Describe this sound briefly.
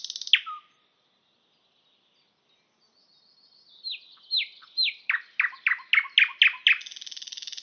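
Thrush nightingale singing. It gives loud phrases of rapid repeated notes, each ending in a harsh rattling burst.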